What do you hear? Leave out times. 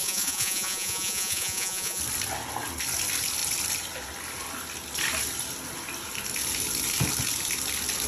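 Water running steadily into a bathtub as a wet French Bulldog is washed.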